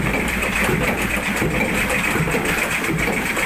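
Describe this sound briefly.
Old tug boat's slow-turning diesel engine running steadily, heard close up in its engine room, with an even low mechanical beat.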